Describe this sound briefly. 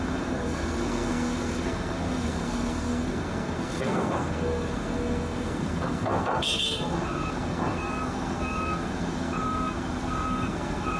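Large Volvo excavators running with a steady diesel rumble.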